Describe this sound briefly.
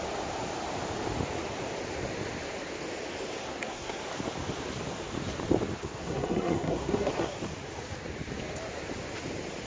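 Ocean surf washing against the rocks below a seawall, mixed with wind on the microphone, as a steady rushing noise.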